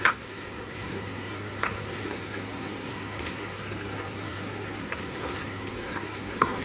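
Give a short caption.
Potato bhaji frying in a pan while a spatula stirs it, with short clicks and scrapes each time the spatula knocks against the pan.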